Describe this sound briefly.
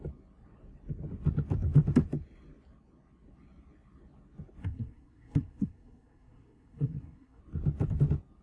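Typing on a computer keyboard in several short bursts of keystrokes, with brief pauses between them.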